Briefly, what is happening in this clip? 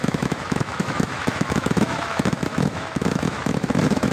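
Massed fireworks barrage.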